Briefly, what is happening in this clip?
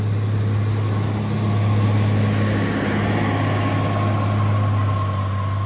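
SNCF AGC X76500-class diesel multiple unit pulling away from a station.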